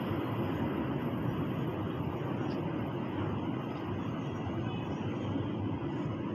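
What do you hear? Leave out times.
A diesel locomotive and a long rake of passenger coaches running through a station at speed without stopping: a steady, loud rolling noise of wheels on rails.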